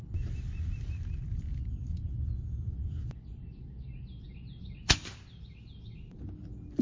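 A pre-charged pneumatic AirForce air rifle fires one sharp shot about four and a half seconds in, with small birds chirping just before it and a smaller click near the end.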